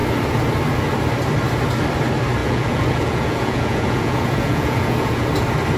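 Steady low hum with an even rushing hiss from a lit gas stove, with a lidded stainless skillet of braising trout on the burner.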